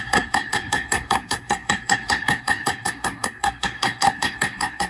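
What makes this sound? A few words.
hammer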